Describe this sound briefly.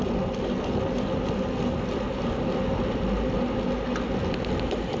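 Wind buffeting an on-bike camera's microphone, with the hum of bicycle tyres and drivetrain at racing speed in a road race.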